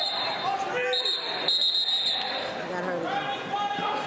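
Referee's whistle, three high blasts in the first half: the last is the longest. Voices of the gym crowd run underneath. The match is being stopped at its end.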